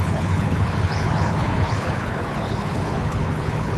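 KiHa 185 series diesel railcar's engine idling with a steady low hum while the train stands in the station, with a few short, faint bird chirps over it.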